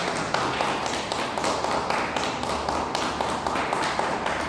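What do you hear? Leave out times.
A few people clapping their hands steadily, a quick even run of claps.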